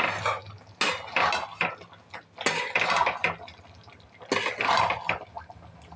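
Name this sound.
spatula stirring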